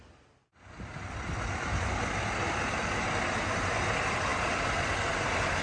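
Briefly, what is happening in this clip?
Scania semi-truck driving slowly past.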